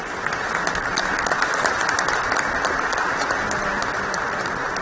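Large theatre audience applauding, a dense, steady clatter of many hands clapping that swells about half a second in.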